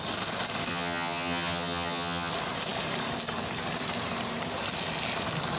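Thick spinach-and-meat curry sizzling gently in a nonstick pot as it is stirred with a silicone spatula, with faint soft ticks from the stirring.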